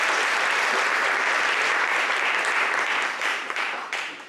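Audience applauding. The clapping thins to a few last separate claps about three seconds in and fades out near the end.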